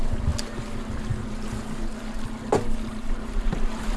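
Boat engine running steadily at idle, a constant hum, with wind buffeting the microphone. A single sharp knock about two and a half seconds in.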